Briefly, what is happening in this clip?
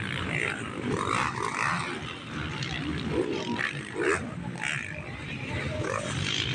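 Several motocross dirt bikes' engines revving hard, with spectators' voices mixed in.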